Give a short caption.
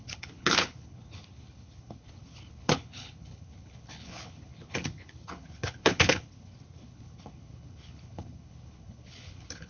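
Hand-held staple gun snapping shut several times.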